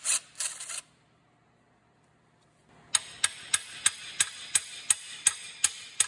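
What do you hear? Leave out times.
Hammer blows on steel, knocking out the small lock that holds the reverse sliding gear shaft in an Allis-Chalmers WD tractor transmission case.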